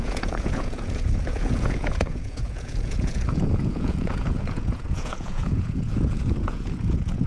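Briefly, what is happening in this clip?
Wind rumbling on the microphone over a Giant Reign 2 LTD mountain bike descending a forest trail at speed: tyres rolling over dirt and stones, with frequent sharp clicks and knocks as the bike rattles over roots and rocks.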